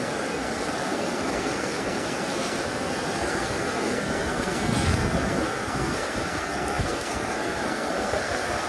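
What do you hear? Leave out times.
Steady rushing of river water around a floating boat.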